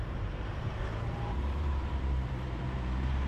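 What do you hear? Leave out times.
A 4WD vehicle driving along a sandy track: steady engine drone with tyre and wind noise picked up by a camera on the bonnet.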